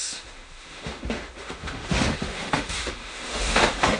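Cardboard boxes being handled: a large shipping box is tilted and a smaller cardboard box is pulled up out of it, with scraping and rustling of cardboard and a few knocks, the loudest near the end.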